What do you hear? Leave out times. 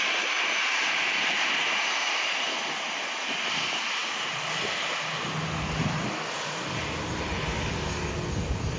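Jet engines of a four-engine Airbus A340 airliner taxiing past.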